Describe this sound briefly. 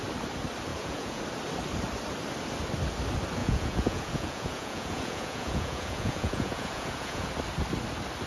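Fast, shallow mountain river rushing steadily over rocks and whitewater, with wind gusting on the microphone in low rumbles.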